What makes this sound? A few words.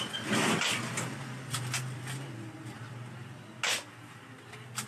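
airsoft rifle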